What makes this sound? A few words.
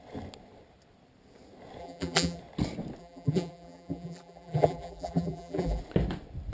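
footsteps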